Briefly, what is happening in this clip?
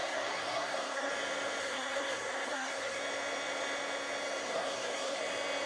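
Handheld embossing heat tool running steadily, its fan blowing hot air over card stock to melt metallic embossing powder: an even whir with faint steady whining tones.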